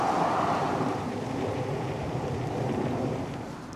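Road traffic: a car going by on tarmac, its tyre noise fading after about a second, then a fainter hum of traffic that drops away near the end.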